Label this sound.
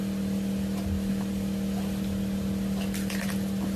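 room tone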